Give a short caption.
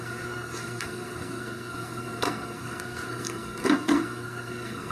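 Hands handling a dual-sport motorcycle helmet: a few sharp clicks and knocks against the helmet.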